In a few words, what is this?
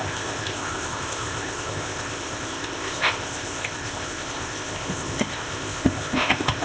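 frying pan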